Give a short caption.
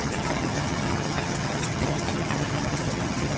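Heavy, steady rain falling on the street and pavement.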